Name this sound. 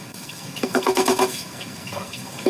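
mallet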